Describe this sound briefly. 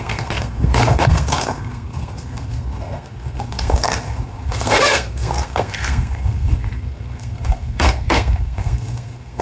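Zipper of a small pink polka-dot pouch being pulled open and shut.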